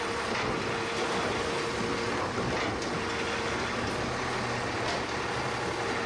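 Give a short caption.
Automated side-loader garbage truck running at the kerb while its mechanical arm lifts a wheeled bin, dumps it and sets it back down, with a steady hum over the engine noise and a few clunks.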